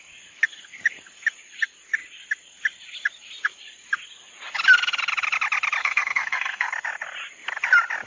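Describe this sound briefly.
Crake calling.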